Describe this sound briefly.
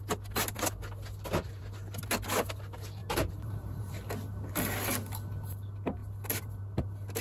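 Server chassis parts being handled: many irregular clicks and clacks of latches and metal parts as modules are unlatched and pulled from the bays, with a couple of longer sliding scrapes, over a steady low hum.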